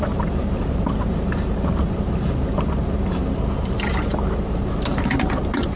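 Swallowing gulps of a drink from a plastic tumbler, over the steady low hum of the car. Near the end a few sharp clicks and mouth sounds as the bottle comes down.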